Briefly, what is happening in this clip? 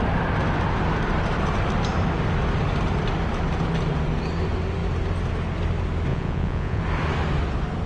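Steady wind rush over the microphone and road and traffic noise while riding an e-bike along a city street.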